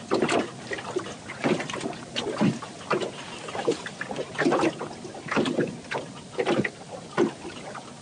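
Fishing reel being wound against a hooked fish on a bent rod, aboard a kayak, in short uneven bursts about once a second.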